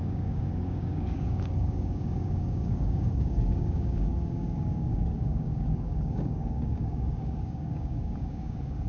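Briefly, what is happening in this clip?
Car driving slowly: steady low engine and tyre rumble, the engine's hum drifting slightly in pitch as the speed changes, with a few faint ticks.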